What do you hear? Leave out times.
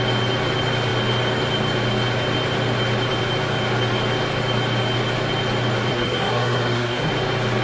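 Metal lathe running steadily with a brass valve part spinning in the chuck, a constant motor hum with a steady high whine. The tool is taking a very light facing cut on the part's sealing surface, barely touching.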